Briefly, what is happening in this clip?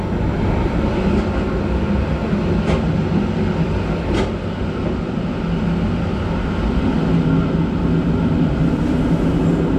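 Electric metre-gauge Matterhorn Gotthard Bahn train running, a steady low motor and wheel drone.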